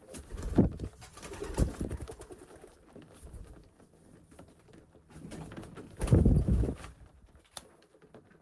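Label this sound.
pigeon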